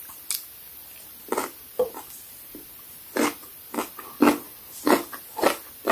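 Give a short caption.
Close-miked biting and chewing of a flat peach.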